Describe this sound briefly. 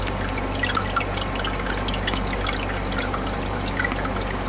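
Small tabletop resin water fountain running: water trickling from a spout and dripping into a shallow basin in many small, quick drips, over a steady low hum.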